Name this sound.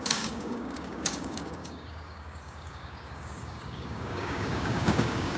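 train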